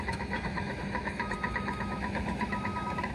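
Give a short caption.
Diesel engine of a tracked bulldozer running steadily as it works.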